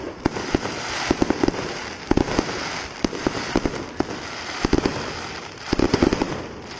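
Fireworks going off close by: rapid clusters of sharp bangs and crackles over a continuous hiss of spraying sparks. A louder hiss swells near the end.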